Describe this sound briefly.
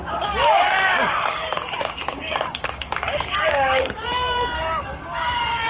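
Children's high-pitched shouting and cheering voices at a youth baseball game.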